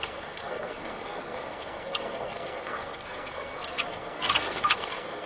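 Mountain bike on boulders: short, sharp clattering and scraping of tyres and frame against the rock, a cluster about four seconds in and another near the end, over a steady hiss.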